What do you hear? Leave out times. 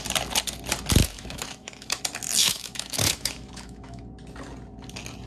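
Plastic wrapper being torn and peeled off a Zuru Mini Brands toy capsule, crackling and crinkling in quick runs.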